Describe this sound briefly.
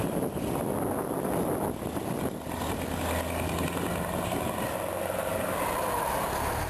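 Scania V8 diesel truck engine running as the bonneted tractor unit pulls away with its trailer.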